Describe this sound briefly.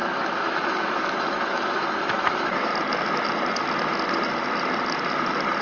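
Ninja DualBrew Pro drip coffee maker brewing a full carafe: a steady hiss of water being heated and pushed through.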